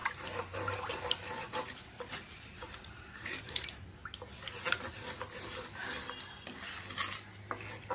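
Wooden spoon stirring milky payasam in a nonstick pan: the liquid sloshes, with soft scraping and small knocks of the spoon against the pan.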